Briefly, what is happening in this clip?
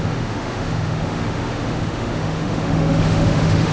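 Steady low drone of a car ferry's engines under water rushing past the hull and wind on the microphone.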